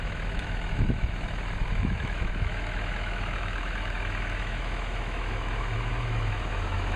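Ford 6.7-liter Power Stroke V8 turbodiesel idling steadily.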